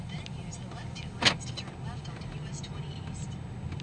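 Steady low rumble of an SUV's engine and road noise heard from inside the cabin while driving, with one sharp click about one and a half seconds in.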